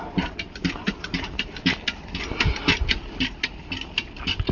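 Footsteps on a gravel road: a run of quick, irregular steps.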